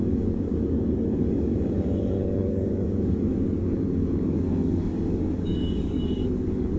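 Superbike engine running steadily at highway cruising speed, heard from on the motorcycle itself, with the other bikes of the group riding close around it. A brief high beep comes about five and a half seconds in.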